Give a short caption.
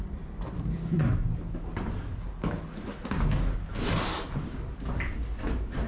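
Footsteps and knocks on the wooden plank floor of an old railroad car.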